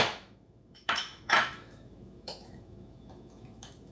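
Glass bowls and a metal spoon knocking against each other and the countertop: one loud clunk at the start, two more about a second later, then a few light clicks.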